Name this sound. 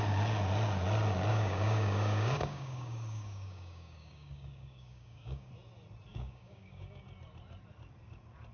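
diesel truck engine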